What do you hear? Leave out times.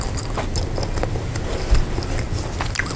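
A person chewing and biting food.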